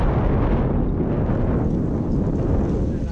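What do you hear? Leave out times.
Skis sliding over snow with wind buffeting a helmet-mounted action camera's microphone, in loud, uneven swells during the descent.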